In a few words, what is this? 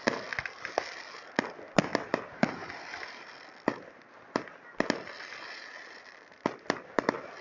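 fireworks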